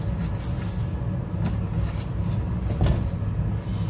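A low steady hum, with a few faint clicks and one sharper knock about three seconds in.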